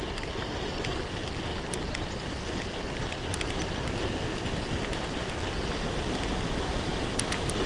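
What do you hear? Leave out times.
Wind buffeting the microphone and tyre noise on tarmac from an e-bike ridden fast, a steady low rushing with a few short, sharp clicks at irregular moments.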